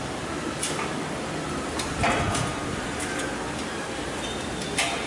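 Small metal clicks and knocks, about six of them and the loudest a little before halfway, as a screw and nut are worked by hand through a patch panel's mounting ear into a steel rack rail.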